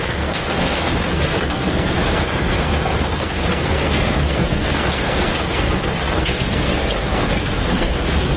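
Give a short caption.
Tram running along the track: a steady rumble of wheels on rails with a low hum, and a few sharp clicks as the wheels cross rail joints.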